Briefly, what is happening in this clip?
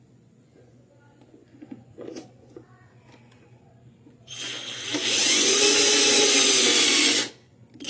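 Cordless drill driving screws into an aluminium angle bracket.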